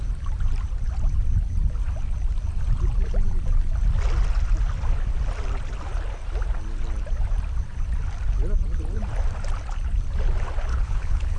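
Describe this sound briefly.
Steady low wind rumble on the microphone, with faint distant voices and water sloshing around men wading to land a hooked carp.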